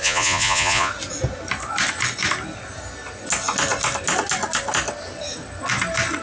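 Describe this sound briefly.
Short runs of fast typing on clicky mechanical keyboards: the Havit's blue switches, imitations of Cherry MX Blue, and an EagleTec keyboard, typed in turn. There are about eight quick clattering runs of key clicks, with short pauses between them.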